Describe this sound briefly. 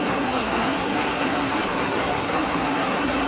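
Clayton Class 17 diesel locomotive D8568's twin Paxman six-cylinder engines running steadily under power as it hauls its coaches away.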